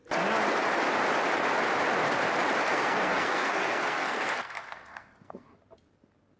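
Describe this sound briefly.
Snooker balls clicking, the cue striking the cue ball and the ball hitting a red.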